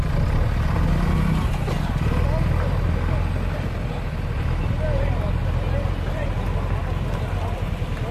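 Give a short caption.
Backhoe loader's diesel engine running steadily with a low rumble as the machine carries and tips a bucket of gravel, with people talking over it.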